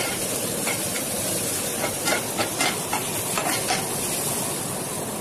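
Chopped onion, green chilli and tomato sizzling in oil in a non-stick pan while a slotted spatula stirs them, with irregular clicks and scrapes of the spatula against the pan. This is the onion-tomato masala being sautéed with freshly added ground spices.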